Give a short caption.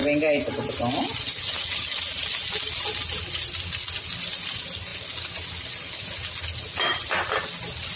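Oil sizzling steadily in a nonstick frying pan with green chillies and seeds, stirred by a wooden spatula that scrapes and taps the pan.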